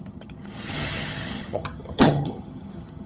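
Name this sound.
handling noise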